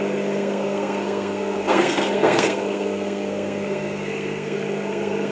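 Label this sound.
sewing machine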